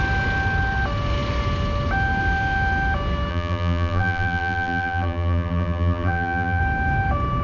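Railway level-crossing warning alarm sounding a steady two-tone hi-lo pattern, each tone lasting about a second, over the low rumble of idling motorbikes and cars.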